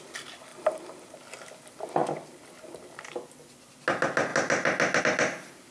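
Soup noodles sliding from a glass bowl into a stainless steel pot with a soft rustle, a few single knocks of a wooden spoon in the pot, then about ten quick even taps, roughly seven a second, of the wooden spoon against the pot.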